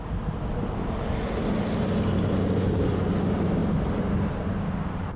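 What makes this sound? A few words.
engine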